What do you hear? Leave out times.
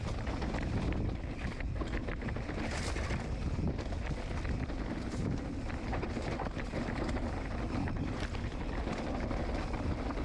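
Mountain bike riding downhill on a dry dirt and rock trail: wind buffeting the camera's microphone and a steady tyre rumble, broken by frequent short clatters and knocks as the bike jolts over rough ground.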